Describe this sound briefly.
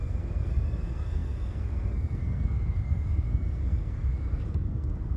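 TVS Raider 125's single-cylinder engine running at a steady cruise, under heavy wind rush on the handlebar-mounted microphone.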